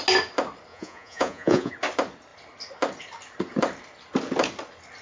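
Nutshells being cracked and picked with small metal hand tools: an irregular string of sharp clicks and knocks.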